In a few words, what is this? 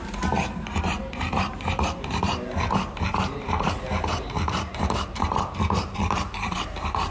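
dog panting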